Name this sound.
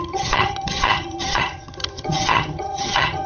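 knife chopping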